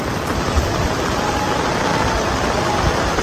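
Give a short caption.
Heavy rain falling steadily on stone paving and umbrellas: a constant, even hiss.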